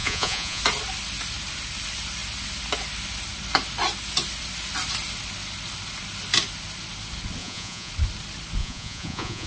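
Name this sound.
frying food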